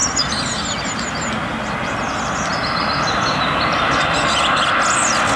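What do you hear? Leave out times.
Twin-engine Airbus A330 jet airliner on final approach.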